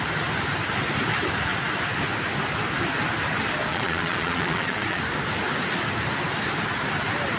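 Flash flood of muddy water and debris rushing over the ground after heavy rain: a steady, even rushing noise that neither rises nor falls.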